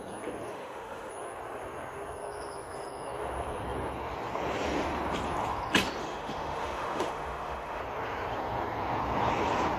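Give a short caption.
Electric-converted pickup truck moving slowly over a gravel drive, heard faintly: tyres crunching on stones, with no engine sound.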